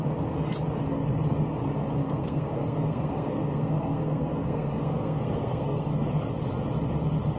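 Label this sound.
gas forge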